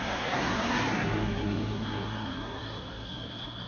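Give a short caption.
A motor vehicle driving past on the road.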